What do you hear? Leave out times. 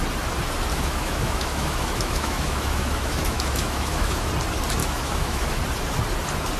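Torrential rain hitting a car's roof and windshield, heard from inside the car as a dense, steady hiss with countless sharp drop hits over a constant low rumble.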